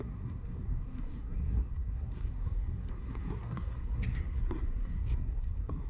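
Tennis balls bouncing and being struck on outdoor hard courts: a scatter of short sharp knocks over a steady low rumble, with faint voices.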